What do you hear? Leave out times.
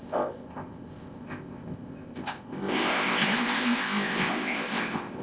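Countertop blender chopping onion pieces: a few short knocks.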